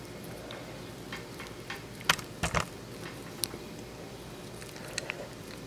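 Hands handling an insulated battery cable end and its connector: scattered small clicks and rubbing, with a louder knock about two seconds in, over a faint steady hum.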